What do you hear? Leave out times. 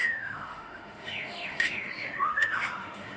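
Clinks and knocks of spoons and dishes, with squawking, chirping bird calls in runs of quick sweeps.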